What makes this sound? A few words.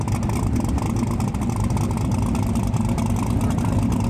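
race car engine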